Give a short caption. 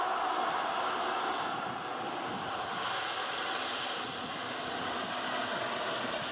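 ATR 72 turboprop airliner's twin propeller engines at takeoff power during the takeoff roll, a dense steady noise with a low propeller drone that comes through most clearly as it passes close.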